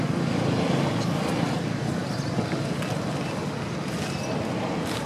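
Steady low rumbling background noise with a faint hum.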